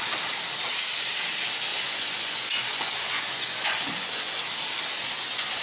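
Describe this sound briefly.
Skirt-steak fajitas and short ribs sizzling on the grate of a Santa Maria grill over a post oak and charcoal fire, a steady high hiss, with a few short sharp clicks.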